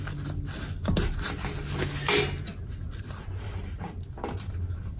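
Wires and their plug connectors being pulled out of an HVAC blower motor's terminal block by a gloved hand: faint rubbing and light clicks, with a clearer click about two seconds in and a louder one near the end.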